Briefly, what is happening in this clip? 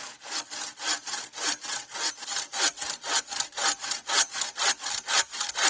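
Bow saw cutting through a small log by hand, with quick, regular push-and-pull strokes.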